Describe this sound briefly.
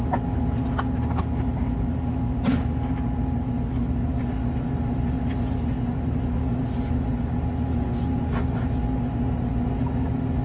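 Steady low hum with a few sharp knocks of a spatula and a mascarpone tub against a stainless steel mixing bowl.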